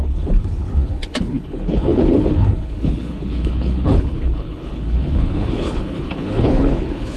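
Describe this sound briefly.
A vehicle's engine running with a steady low drone, with a few sharp knocks and bumps.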